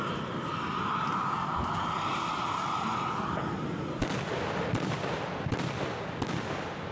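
A propane torch lance hisses steadily, then carbide cannons fire one after another: four loud bangs about three quarters of a second apart, then a smaller fifth bang. Each bang is acetylene from calcium carbide and water, touched off so that it blows the ball out of the barrel's mouth.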